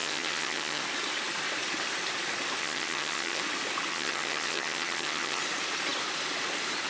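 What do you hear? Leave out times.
Small woodland stream running over rocks in a little cascade: a steady babble of water. A few brief high chirps sound faintly above it.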